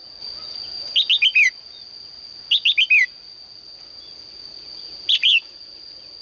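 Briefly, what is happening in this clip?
Female red-whiskered bulbul calling in a cage.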